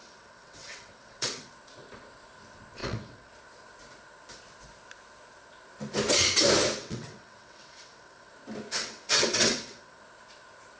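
Knocks and clatter from a low kitchen cupboard being opened and rummaged through: a couple of light clicks, then a loud rattling clatter about five and a half seconds in and two more knocks near the end.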